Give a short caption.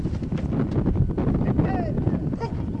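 Honor guard's dress shoes stepping on a concrete walk with scattered clicks and knocks, over wind rumbling on the microphone and faint murmurs from a standing crowd.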